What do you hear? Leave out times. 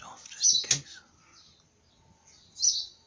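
A small bird chirping.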